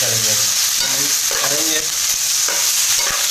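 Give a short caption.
Chicken pieces sizzling in hot oil in a nonstick pan while a spatula stirs them, with scattered scrapes and light knocks of the spatula against the pan. This is the early frying stage of a karahi, with ginger-garlic paste and salt in the oil.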